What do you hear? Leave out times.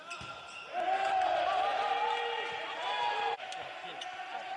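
Handball game sound in an echoing sports hall: the ball bouncing on the court floor, with players shouting and calling out in several loud spells.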